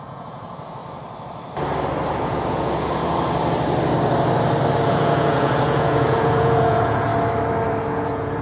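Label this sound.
tractor engine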